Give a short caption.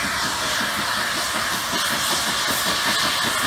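Narrow-gauge K-28 class 2-8-2 steam locomotive No. 476 working a train, its exhaust beating rapidly and evenly under a loud, steady hiss of steam.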